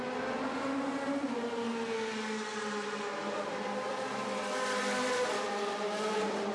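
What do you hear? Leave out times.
Race car engines passing on a wet circuit, more than one at a time, their pitch falling and rising as they lift and accelerate.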